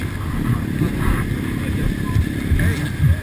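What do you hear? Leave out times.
Wind rumbling on the microphone, an uneven low buffeting noise.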